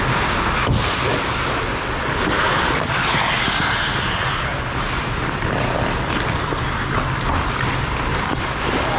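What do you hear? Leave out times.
Hockey skates scraping and carving on rink ice, swelling as players skate close around the net, with a few sharp clacks of sticks or puck now and then over a steady low hum.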